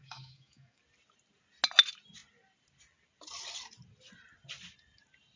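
Light clinks and knocks of dishes and utensils, the loudest a sharp clink about one and a half seconds in, with brief scraping in between.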